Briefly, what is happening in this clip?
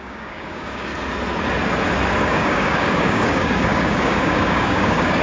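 SBB electric passenger train passing at speed on the near track.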